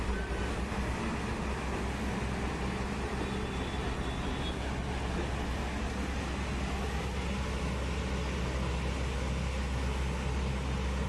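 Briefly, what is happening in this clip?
Diesel engine of a JCB 215 LC tracked excavator running steadily under load as the machine travels and works its boom.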